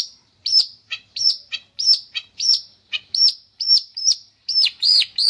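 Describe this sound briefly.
Long-tailed shrike (cendet) singing loudly in a clear training recording.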